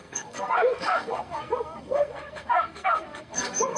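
Dog barking repeatedly, about two or three sharp barks a second.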